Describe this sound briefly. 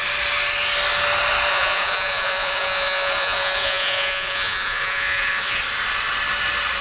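Handheld rotary engraving tool scribing a serial number into a chip carrier.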